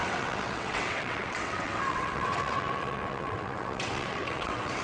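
Ice hockey game in an ice rink: steady arena noise with a few sharp knocks of sticks and puck, one about one and a half seconds in, a louder one about four seconds in, and a couple more near the end.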